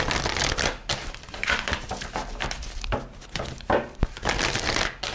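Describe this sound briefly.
A deck of tarot cards being shuffled by hand: a continuous run of irregular papery slaps and riffles as the cards are split and passed between the hands.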